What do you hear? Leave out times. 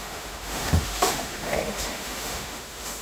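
Rustling of layered wedding-dress tulle as it is gathered and spread by hand.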